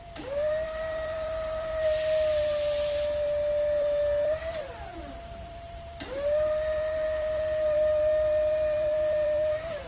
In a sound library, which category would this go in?
Sound effects > Other mechanisms, engines, machines